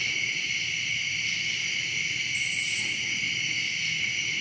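Night-time insect chorus: crickets or katydids trilling steadily in high, unbroken tones, with a brief higher buzz twice.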